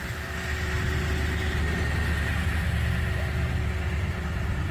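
Toyota Tundra's 5.7-litre i-Force V8 idling steadily, a low even rumble.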